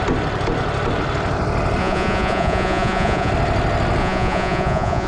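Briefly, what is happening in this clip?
Several sharp knocks and clicks.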